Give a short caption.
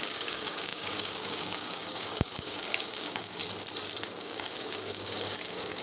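Marinated fish and curry leaves shallow-frying in hot oil in a non-stick pan.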